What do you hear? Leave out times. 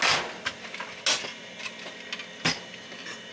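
Scattered clicks and knocks from a Commodore 64's plastic case and board being handled, irregular.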